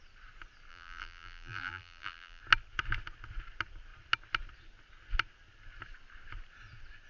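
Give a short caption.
Mountain bike ridden fast down rough forest singletrack, heard from an on-board camera: an irregular clatter of knocks and rattles as the bike hits roots and bumps, over a rumble of wind on the microphone.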